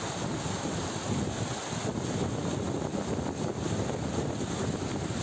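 Spring-fed stream cascading over rocks: a steady, loud rush of water.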